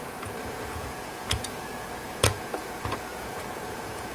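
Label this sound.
model train car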